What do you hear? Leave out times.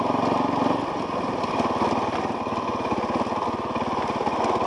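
Dirt bike engine running steadily as the bike rides along a dirt trail, with small dips in throttle, heard from the rider's helmet camera.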